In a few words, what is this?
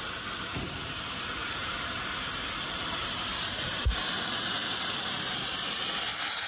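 compressed air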